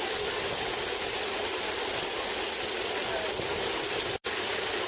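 Belt-driven grain threshing machine running, powered by a steam traction engine: a steady, even mechanical noise that cuts out for an instant about four seconds in.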